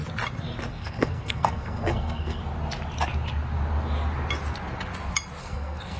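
A person chewing and smacking their lips on a mouthful of rice and braised pig's trotter, with wet mouth clicks, and wooden chopsticks tapping the bowl. A sharp click stands out about five seconds in.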